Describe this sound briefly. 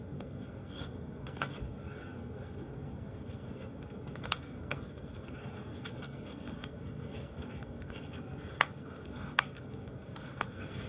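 Stickers being peeled from a sheet and laid onto a paper planner page with tweezers.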